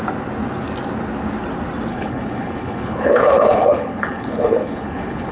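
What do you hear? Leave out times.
Irregular clinks and knocks of a dinner plate and cutlery during a meal of rice eaten by hand off the plate.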